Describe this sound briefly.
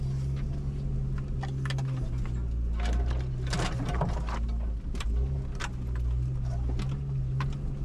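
A 1997 Jeep Wrangler TJ's engine running steadily at crawling speed, heard from inside the cab.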